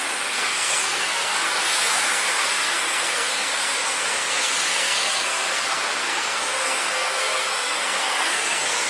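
Steady, dense din of a pachinko and pachislot hall's machines: an even wash of noise that never lets up.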